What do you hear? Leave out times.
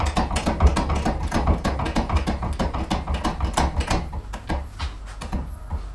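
Hydraulic bottle jack in a homemade pipe bender pressing a steel tube around the former die, with dense, rapid, irregular clicking and creaking of metal.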